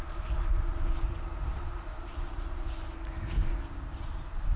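Insects chirring in a steady, high-pitched drone from the bush, over an uneven low rumble on the microphone.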